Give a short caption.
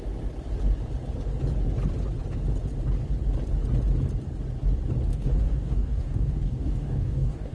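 Inside a car cabin while driving on an unpaved dirt road: a steady low rumble of engine and tyres that swells and eases a little, with a few faint clicks.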